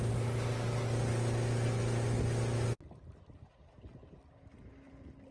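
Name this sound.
outboard motor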